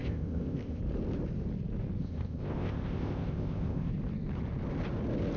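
Loud wind noise from the airflow of a paraglider in flight buffeting the camera's microphone: a steady low rumble of rushing air.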